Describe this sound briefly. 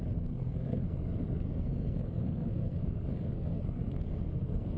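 Ford Focus ZX3 four-cylinder engine breathing through a race header and a 2.25-inch Focus Sport stealth exhaust, heard from inside the cabin while driving at a steady pace: a continuous low exhaust drone with road noise.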